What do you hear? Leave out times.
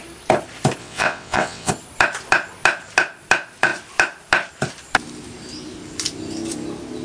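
Meat cleaver chopping raw pork on a round wooden chopping block.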